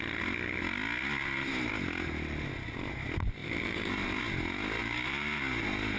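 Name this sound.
ATV engine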